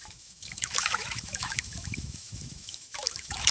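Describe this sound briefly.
Lake water sloshing and splashing right at the microphone as a swimmer moves in it.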